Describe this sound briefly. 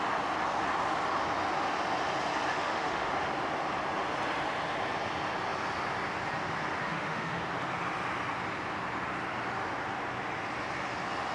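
Jet engine noise at an airport, a steady even roar with no breaks.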